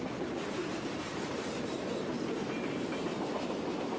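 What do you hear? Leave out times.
Freight cars of a mixed train rolling past at speed: a steady rumble of steel wheels on rail, with a faint click now and then as wheels cross rail joints.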